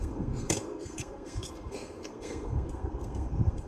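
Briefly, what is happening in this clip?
Metal fork clicking and scraping against a stainless steel plate as noodles are picked up, many short irregular clinks, with low handling noise of eating underneath.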